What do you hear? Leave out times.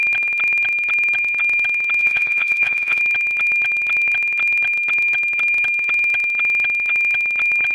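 NOAA-19 weather satellite APT image signal received on 137.1 MHz and FM-demodulated.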